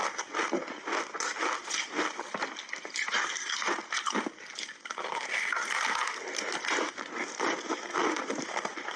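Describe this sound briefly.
Crunching and chewing of a frozen layered ice block with mixed berries, coated in matcha and milk powder: a continuous run of crisp cracks and crackles as the ice breaks between the teeth.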